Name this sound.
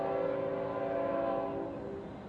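train horn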